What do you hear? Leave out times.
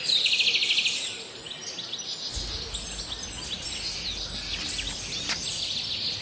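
Birds chirping and calling.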